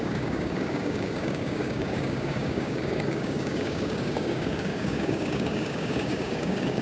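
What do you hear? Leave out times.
Water pouring steadily over a small concrete weir and churning into the pool below.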